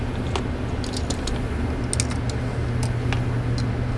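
Light, scattered clicks and taps of handheld radio antennas being picked up and set down against each other on a cloth, over a faint steady low hum.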